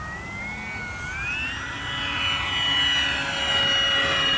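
Electric motor and propeller of an FMS 1700mm PA-18 Super Cub RC plane whining in flight. The pitch rises about one and a half seconds in, and the sound grows steadily louder toward the end.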